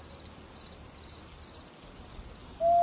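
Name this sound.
wolf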